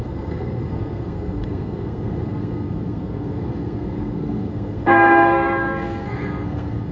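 Seibu 40050-series electric train's warning horn giving one loud blast about four and a half seconds in, held for about a second and then fading away, sounded as the train sets off. A steady low hum runs underneath.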